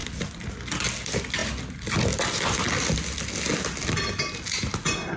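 Packaging rustling and crinkling as it is handled, with a few small clicks and knocks.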